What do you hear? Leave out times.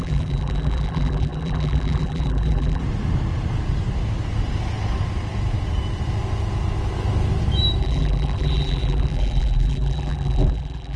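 Steady road and traffic noise heard from a moving vehicle, mostly a deep rumble.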